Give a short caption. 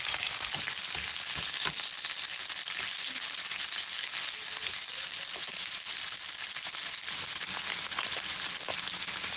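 Garlic scapes and garlic cloves sizzling in olive oil in a frying pan, later with rice, stirred with a wooden spatula.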